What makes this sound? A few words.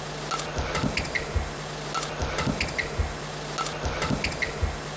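clicks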